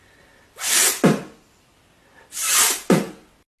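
A man sneezing twice, about two seconds apart, each a breathy build-up ending in a sharp burst.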